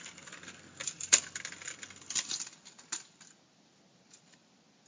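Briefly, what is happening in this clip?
Folding aluminium kick scooter's small hard wheels rattling and clattering over brick pavers.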